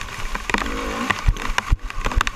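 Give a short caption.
Dirt bike engine revving up and down as it is ridden hard along a rough trail, with frequent knocks and rattles from the bike jolting over the ground.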